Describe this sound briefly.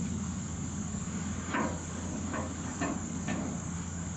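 A steady, high-pitched insect chorus.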